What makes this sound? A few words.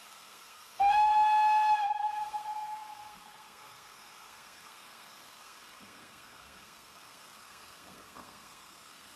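steam whistle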